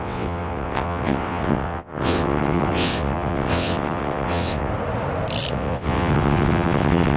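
Hand socket ratchet tightening the NV4500 shifter's mounting bolts: about five strokes, each a short burst of clicking. A steadier low mechanical rumble takes over near the end.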